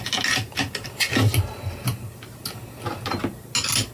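Light, irregular metallic clicks and taps from a small spanner working a lock nut on the winch spool's axle against a 3D-printed plastic housing, with a louder pair of clicks near the end.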